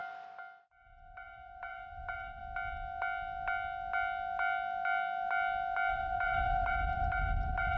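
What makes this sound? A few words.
train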